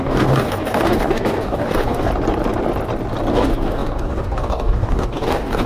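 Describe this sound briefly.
An e-bike riding over rough, rocky ground: tyres crunching and the frame rattling with frequent knocks, over a steady low rumble.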